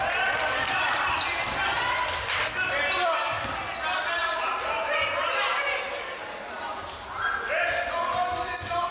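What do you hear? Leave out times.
Basketball bouncing on a hardwood gym floor as players dribble during live play, among overlapping shouts and chatter from players and spectators, echoing in the large hall.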